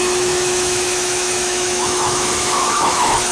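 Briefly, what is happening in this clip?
Electric blower running steadily, a constant motor whine over a rush of air, blowing at a dog.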